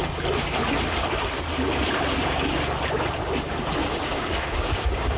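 Canal water flowing steadily, a continuous rushing trickle.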